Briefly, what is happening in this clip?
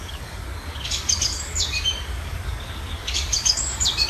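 Small songbirds chirping and singing, many short high calls and trills overlapping at an irregular pace, over a faint low background rumble.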